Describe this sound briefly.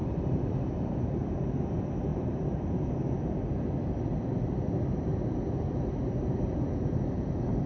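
Steady cabin noise inside an Airbus A321 airliner on approach: the even drone of the engines and rushing airflow, heaviest in the low range, with a few faint steady high tones over it.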